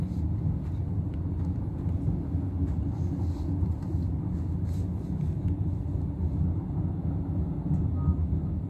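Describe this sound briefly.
Steady low rumble of a moving passenger train heard from inside the carriage.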